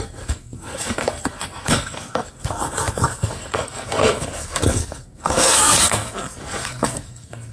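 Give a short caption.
Hands opening a parcel: packing tape and cardboard box flaps tearing, and a plastic bubble-wrap mailer crinkling, with scattered clicks and rustles.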